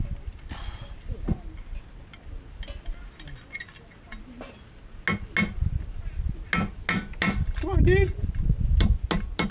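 Hammer blows ringing on the steel socket of a shovel as the rivets holding the handle are driven out. A few faint taps come early, then sharp strikes start about halfway in, with a quick run of blows near the end. A short voiced grunt-like sound falls between the two groups.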